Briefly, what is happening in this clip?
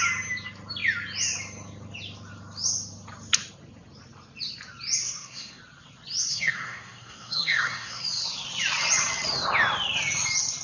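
Birds chirping: a string of short, high whistled calls that sweep downward in pitch.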